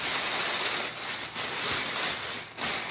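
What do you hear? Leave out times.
Clear cellophane wrap crinkling and rustling as it is gathered up around a gift basket by hand, with two brief lulls.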